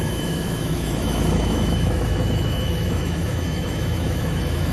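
Helicopter heard from inside the cockpit in flight: engine and rotor running with a steady low noise and a thin, steady high whine over it.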